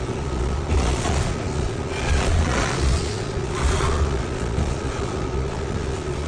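Dull thuds of gloved punches, kicks and footwork landing during stand-up sparring, a handful of hits with the loudest cluster near the middle. Under them runs a steady ventilation hum.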